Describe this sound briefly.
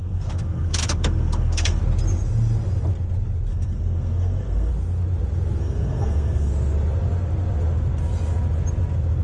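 Caterpillar 120H motor grader's diesel engine running steadily, mostly a deep low drone.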